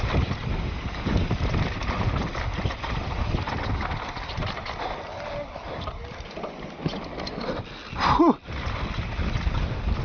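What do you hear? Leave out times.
Wind buffeting the microphone and a mountain bike's tyres and frame rattling over a dry dirt trail at high speed.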